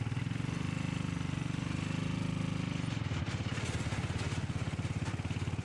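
A vehicle's engine running steadily with a fast, even low chugging pulse.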